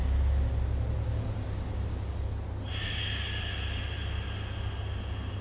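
A woman breathing slowly over a steady low hum. A soft, even breath sound comes in about halfway through and lasts a few seconds.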